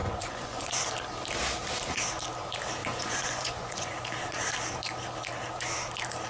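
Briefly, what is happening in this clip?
Pug puppy chewing and gnawing on a small plush toy: faint, irregular clicks and snaps of its teeth and mouth, with a steady low hum underneath.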